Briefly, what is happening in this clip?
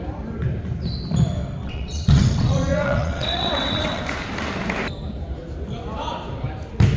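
Indoor volleyball play in a large gym.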